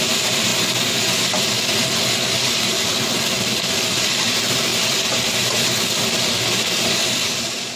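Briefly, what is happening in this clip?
Broccoli and garlic frying in a hot wok: a steady sizzling hiss.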